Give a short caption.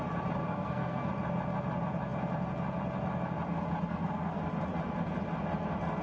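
Volvo B9TL double-decker bus's rear-mounted six-cylinder diesel engine running while the bus drives, heard inside the passenger saloon. The engine note is steady.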